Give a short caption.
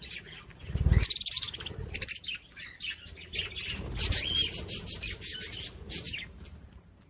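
Small cage birds chirping and twittering in rapid, high, overlapping calls.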